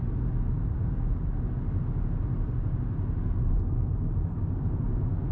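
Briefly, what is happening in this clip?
A 2024 Audi A3 Sportback with the 1.5 TFSI turbocharged four-cylinder petrol engine, driving on the road: a steady low rumble of engine, tyres and wind.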